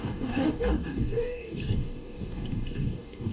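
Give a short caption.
Audience laughing.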